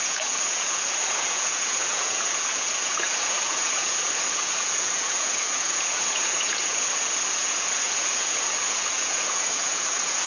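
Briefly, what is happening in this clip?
Steady chorus of insects in swamp vegetation: one continuous, shrill, high-pitched drone that never lets up.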